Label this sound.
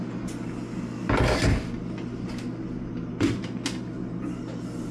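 blender jar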